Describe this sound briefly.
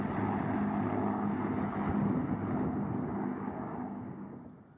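Avro Lancaster's Rolls-Royce Merlin engines running steadily, first heard from inside the rear gun turret in flight as a deep steady rumble.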